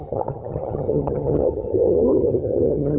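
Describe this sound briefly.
Muffled, churning water noise heard underwater: bubbling and gurgling as a swimmer kicks past.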